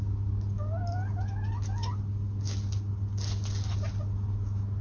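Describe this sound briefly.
Chickens giving soft, rising chirping trills in two short runs.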